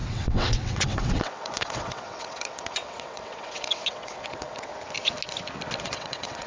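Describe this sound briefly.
Handling noise of hands working under a car: scattered clicks, taps and scrapes on metal and plastic.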